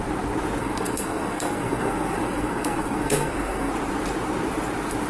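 Small screwdriver clicking and tapping against the screws and plastic body of a lamp holder being wired: a few sharp ticks, the loudest about three seconds in, over a steady background hiss.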